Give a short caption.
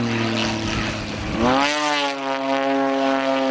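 Aerobatic biplane's piston engine and propeller during a display.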